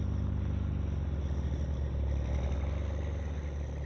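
Prinoth snowcat's diesel engine idling steadily with a low, even rumble.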